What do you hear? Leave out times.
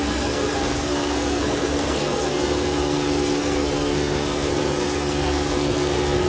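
Christ Genius Vitesse rollover car wash running its high-pressure stage. A pump motor's whine rises in pitch.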